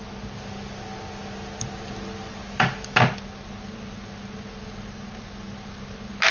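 Sharp clicks of small metal hand tools, wire cutters and tweezers, handled on a wooden workbench: two close together about three seconds in and one more near the end.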